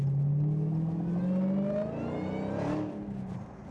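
Supercharged 6.2-litre HEMI V8 of a 2015 Dodge Challenger Hellcat accelerating, heard from inside the cabin. The engine note rises steadily and the supercharger's high whine climbs with it. Near the end the revs fall away briefly before picking up again.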